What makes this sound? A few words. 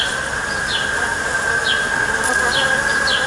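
bee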